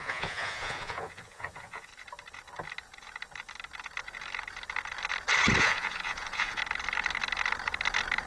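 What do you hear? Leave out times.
Wind rushing over the camera on an electric RC model plane in flight, with a low rumble.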